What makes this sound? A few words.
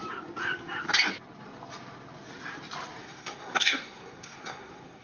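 chain-link fence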